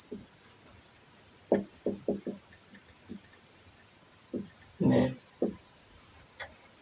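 A cricket chirring steadily, a high, rapidly pulsing trill, over soft short scratches of a marker writing on a whiteboard.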